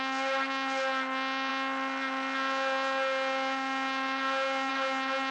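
DJI Air 2S quadcopter's motors and propellers whining steadily at a constant pitch, with a slight wavering in the tone, heard close up from a camera strapped to the drone.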